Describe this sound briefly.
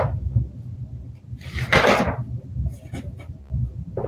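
Paper pages of a ring binder rustling as they are handled and turned.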